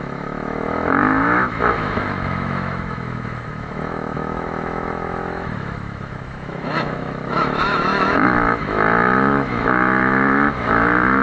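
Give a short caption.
Motocross bike engine revving in repeated bursts, its pitch climbing and dropping as it accelerates and shifts.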